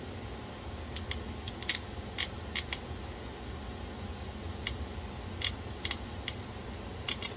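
Small metal snips cutting tiny paillons off a fringed strip of sheet solder, a sharp snip at each cut. About fifteen snips in irregular clusters, with a pause of about two seconds midway.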